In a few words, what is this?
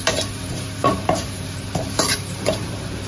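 spatula stirring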